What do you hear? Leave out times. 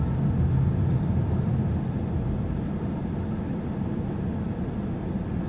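Steady low rumble of a stationary car idling, heard from inside the cabin.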